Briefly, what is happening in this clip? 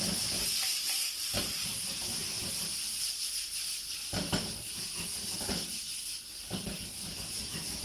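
Chicken livers and onions sizzling loudly in a hot frying pan.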